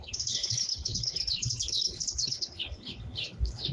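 Small birds chirping in quick runs of short high notes, busiest over the first two and a half seconds, then thinning to scattered chirps.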